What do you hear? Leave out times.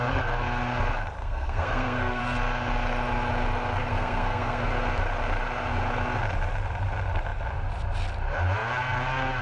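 Kawasaki SXR stand-up jet ski engine running at high revs under hard riding, its pitch dropping and climbing back a couple of times as the throttle is eased and reopened through turns, with water spray hissing over the hull.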